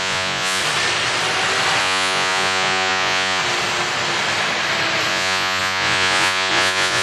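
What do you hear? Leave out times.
Steady city traffic noise from trucks and cars.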